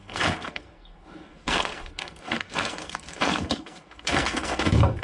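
Clear plastic bag of parts crinkling in several irregular bursts as it is handled, with a dull thump about four and a half seconds in.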